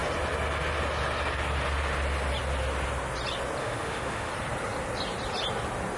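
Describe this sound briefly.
A steady low rumble with scattered short, high chirps.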